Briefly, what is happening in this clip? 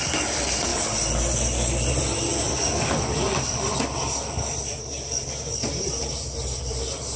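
An HO scale model streetcar running on its track: a steady high-pitched whine from the small electric motor, with scattered light clicks from the wheels on the rails.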